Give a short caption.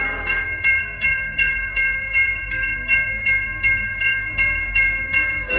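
Railroad crossing warning bell dinging steadily in a regular repeating rhythm while the crossing signals flash. An approaching Canadian National freight locomotive's horn blows the crossing signal over a low rumble: three blasts, the third shorter.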